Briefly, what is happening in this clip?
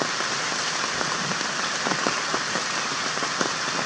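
Steady rain falling on foliage: an even hiss with many small drop ticks scattered through it.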